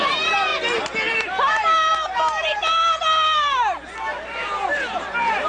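Spectators at a football game shouting and cheering during a play, several high-pitched voices overlapping, with long drawn-out yells about two to four seconds in.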